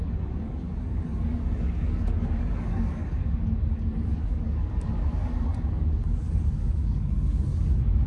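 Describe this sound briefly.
Road and engine noise inside a moving car's cabin.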